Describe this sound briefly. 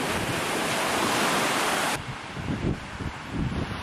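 Small waves breaking and washing up a sandy beach.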